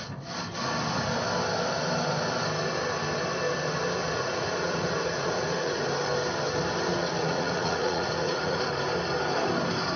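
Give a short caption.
Scattered clicks and knocks.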